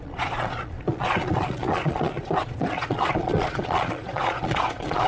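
Metal fork mixing thick chocolate chip cookie dough in a glass bowl, scraping and clicking against the glass in quick strokes, about three a second.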